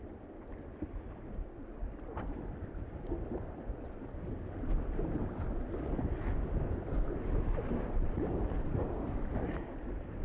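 White-water river rushing and splashing around a kayak, getting louder and choppier about four and a half seconds in, with rumble from the water buffeting the microphone.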